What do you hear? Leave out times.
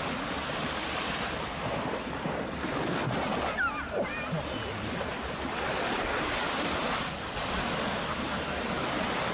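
Small Baltic Sea waves washing onto a sandy beach, with wind on the microphone.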